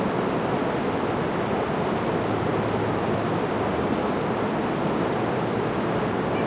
waterfall and birds chirping
The sound of a rushing waterfall with birds chirping in the background
waterfall, nature, ambient, stream, water, ambience, birds, field-recording, river, rapids